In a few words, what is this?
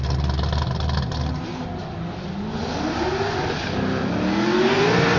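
car engine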